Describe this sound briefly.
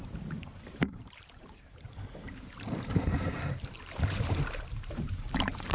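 Water splashing and sloshing close by as a brown trout thrashes in a rubber-mesh landing net at the side of the boat, in irregular bursts, with a few sharp knocks.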